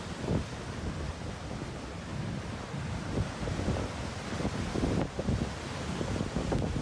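Waterfall heard close up: a loud, steady rush of falling water with irregular surges.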